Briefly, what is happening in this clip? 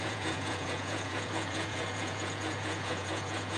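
Small metal lathe running steadily with a low hum, its cutting tool taking light cuts to turn down an old cap screw.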